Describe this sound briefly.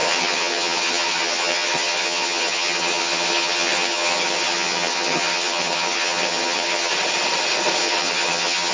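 Star SR20 sliding-head CNC lathe running and cutting a brass banjo fitting dry at slowed speeds: a steady machine whir with several steady high tones and a few faint ticks.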